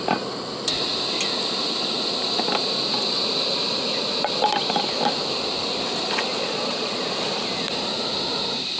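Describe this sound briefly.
Metal cook pot, lid and clip-on windshield clinking and knocking as they are set on an Optimus Crux gas canister stove.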